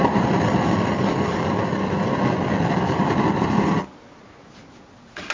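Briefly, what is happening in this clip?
Homemade single-jet propane burner, a 1.2 mm orifice firing into a steel burn tube, burning with a steady rushing noise.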